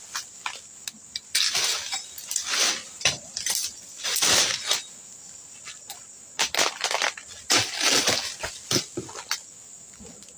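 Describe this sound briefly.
Oil palm harvesting with a long-poled sickle among the fronds and undergrowth: irregular bursts of rustling and crunching with sharp snaps.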